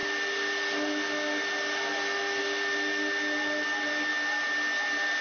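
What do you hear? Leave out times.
Air-cooled spindle of a CNC router running at speed: a steady high whine over a loud rushing hiss, with shorter lower hums coming and going.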